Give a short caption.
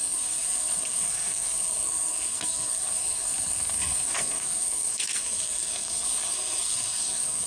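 Insects droning steadily on one high pitch.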